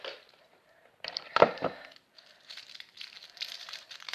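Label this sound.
candy wrapper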